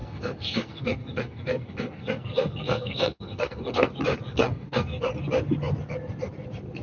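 Rottweiler panting rapidly, about four pants a second, growing fainter in the second half.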